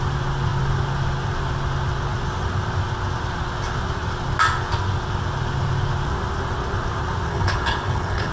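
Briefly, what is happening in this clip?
Hand wrenches on the camshaft thrust-plate bolts of a Ford 302 V8 block, tightened a little at a time toward torque.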